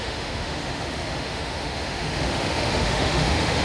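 Steady rushing background noise with no distinct events, swelling slightly in the second half.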